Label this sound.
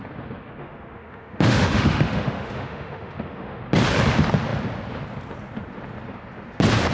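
firework cake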